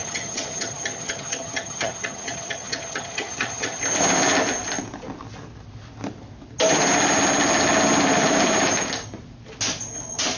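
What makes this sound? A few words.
sewing machine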